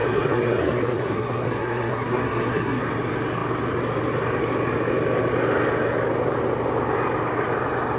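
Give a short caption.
CSX diesel-electric locomotives on a coal train running under load, a steady heavy engine drone.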